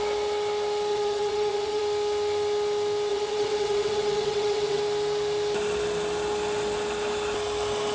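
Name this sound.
electric motor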